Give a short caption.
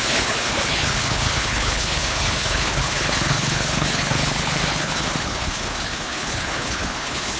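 Steady rushing noise of heavy rain and fast-flowing floodwater.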